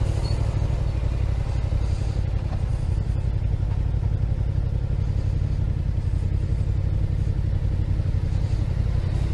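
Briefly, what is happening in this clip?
Motorcycle engine running at low speed in slow traffic, with a steady low rumble throughout.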